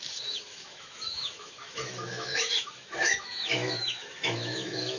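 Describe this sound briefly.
Chickens calling.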